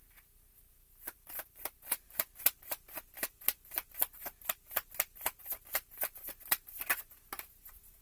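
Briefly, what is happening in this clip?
Tarot cards being shuffled by hand.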